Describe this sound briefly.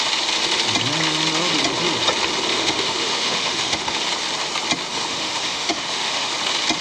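Steady rain falling, an even hiss.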